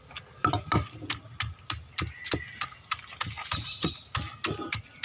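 Long wooden pestle pounding lowi fruit with salt and chilli in a traditional wangediya mortar, beating in a steady rhythm of about three strokes a second from about half a second in.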